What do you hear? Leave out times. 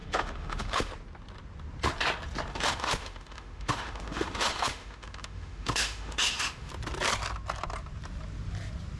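Plastic clicks and clacks from a red Nerf Mega blaster being loaded with darts and its slide pulled back to prime it. The sharp clicks come irregularly throughout, some in quick clusters.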